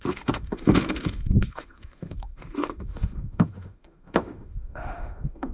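Water splashing and knocking around a kayak on shallow water, an irregular series of sharp strokes, loudest about a second in and again just after four seconds.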